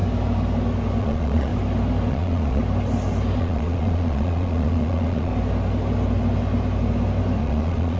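Steady low mechanical hum from a running machine, even in level throughout, with a couple of faint brief hisses over it.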